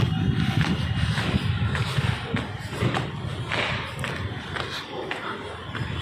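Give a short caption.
Footsteps on concrete stairs, with uneven low rumbling and scattered clicks from handling of the phone.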